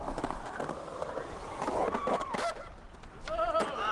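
Skateboard riding in a concrete bowl: urethane wheels rolling on concrete, with sharp clacks and knocks of the board and trucks. Near the end there is a short wavering, pitched sound.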